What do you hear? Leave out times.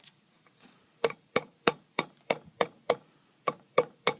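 A hammer or mallet tapping a Speedi-Sleeve installer cap, driving the thin steel repair sleeve onto the worn rear oil-seal surface of a Ford FE crankshaft.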